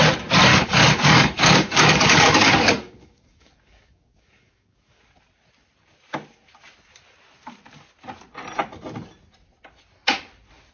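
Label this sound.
spare tire carrier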